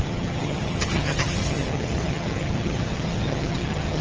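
Street ambience dominated by a steady low rumble of road traffic, with a short run of sharp clicks about a second in.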